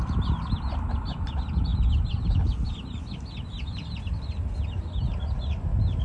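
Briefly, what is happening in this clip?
Chickens clucking amid a steady train of rapid, high-pitched chirps, over a low rumbling background noise.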